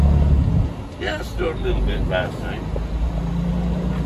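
Semi-truck diesel engine running at low speed, a steady low drone heard from inside the cab, strongest in the first second and again near the end. A brief stretch of voice comes in the middle.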